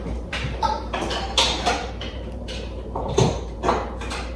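Light clicks and knocks of the KitchenAid stand mixer's bowl being handled, then close to the end the mixer's motor starts running with a steady whir as it mashes ripe bananas.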